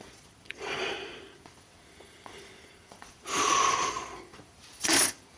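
A man's breath-like exhales and faint hissing, then one short, sharp knock about four and a half seconds in.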